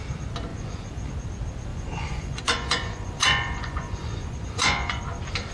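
Metal hand tools clinking against the brake hardware of a car's front wheel: a handful of sharp, ringing metallic clinks, the loudest about three and a half and four and a half seconds in.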